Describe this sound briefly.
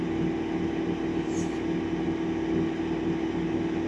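Steady hum of an electric motor with a low, pulsing throb.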